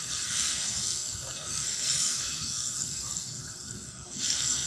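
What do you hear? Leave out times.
Butter melting and sizzling in a stainless steel pan, with a spatula stirring it and knocking against the pan a few times.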